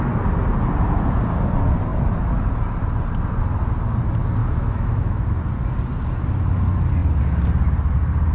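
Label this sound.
road traffic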